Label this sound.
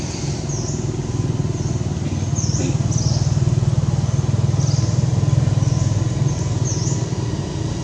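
vehicle engine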